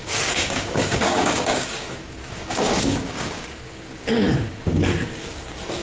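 Polystyrene foam packing insert being pulled out of a cardboard box: several bursts of scraping and rustling as foam rubs on cardboard, with a short squeak about four and a half seconds in.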